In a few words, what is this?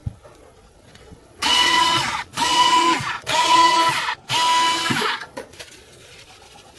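power tool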